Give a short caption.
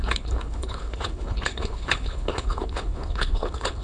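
Close-miked chewing of budae jjigae, a big spiced meatball and stew ingredients, full of small wet mouth clicks, with a few louder bites spread through.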